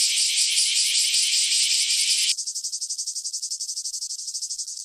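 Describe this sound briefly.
Cicadas calling: a loud, shrill, continuous buzz with a rapid pulse.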